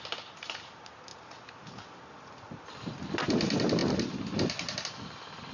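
Airsoft gunfire: a sharp crack about three and a half seconds in, followed by about a second and a half of fast rattling clicks.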